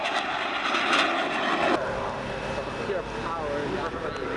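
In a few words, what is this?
jet engine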